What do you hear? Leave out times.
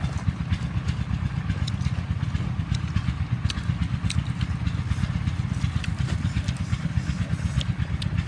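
Crisp bites and chewing of raw red bell pepper.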